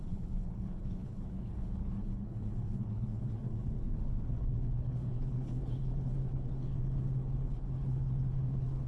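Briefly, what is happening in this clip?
Car driving slowly through city streets, heard from inside: a steady low rumble of engine and tyres with a deeper engine hum that swells and fades as the car moves off and slows.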